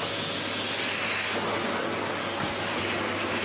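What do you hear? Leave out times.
Hoover Breeze Pets bagless cylinder vacuum cleaner running steadily on suction, a dense rushing noise with a faint steady tone in it, as the nozzle works the carpet.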